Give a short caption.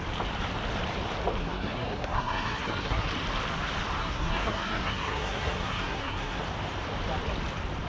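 Steady wind buffeting the microphone over the sound of sea water below, with a few sharp clicks.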